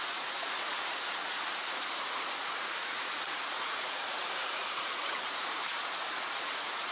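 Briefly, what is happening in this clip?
A stream rushing steadily through a narrow rock channel, with a few sharp clicks now and then.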